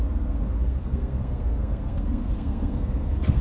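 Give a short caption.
Car cabin noise while driving: a steady low rumble of road and engine noise heard from inside the car.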